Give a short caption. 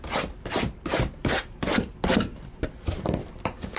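Trading card boxes and foil packs being handled and opened by hand: a busy run of small clicks, rustling and wrapper crinkling.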